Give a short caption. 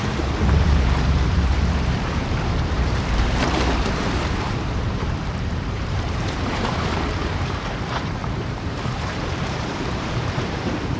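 Outdoor wind and water.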